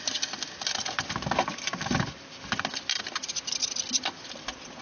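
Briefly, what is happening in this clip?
Sped-up sounds of tiling work: a rapid, irregular jumble of clicks, clinks and scrapes from ceramic subway tiles and tools being handled and set on the wall.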